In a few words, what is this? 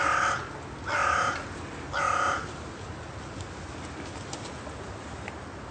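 crow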